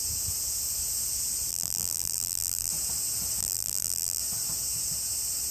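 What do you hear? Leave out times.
A steady, high chorus of summer insects shrilling without a break.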